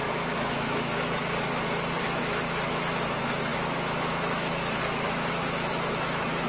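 The Ruris Expert 540 snowblower's four-stroke engine is running loudly and steadily at a constant speed. It is being warmed up before an oil change.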